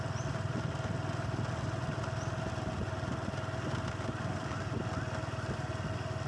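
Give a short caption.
Motorcycle engine running steadily while riding along.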